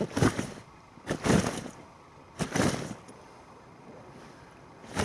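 A large mirror carp flapping on a wet unhooking mat: a handful of short, wet slaps, spaced unevenly, with a quiet stretch before a final cluster near the end.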